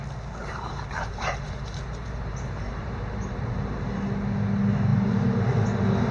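Two short play barks from one of a pair of dogs, a Boston terrier and a bulldog, wrestling, about one and a half seconds in. Under them a low steady engine hum grows louder over the second half.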